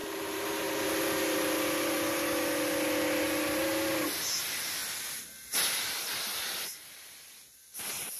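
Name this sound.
steam locomotive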